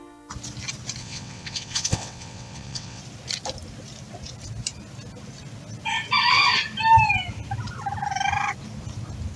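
A rooster crowing faintly: one multi-part crow beginning about six seconds in and lasting under three seconds, over quiet rustling with a few soft clicks.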